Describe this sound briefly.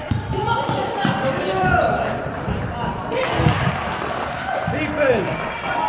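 Youth basketball game in a large, echoing gym: a basketball bouncing on the hardwood court amid players' and spectators' voices. Short, shrill referee whistle blasts sound a few times.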